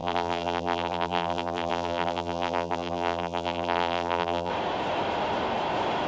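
Los Angeles Metro Red Line subway car running through the tunnel, heard from inside the car: a loud, steady rumble and rush of wheels on rails, with no breaks or pauses.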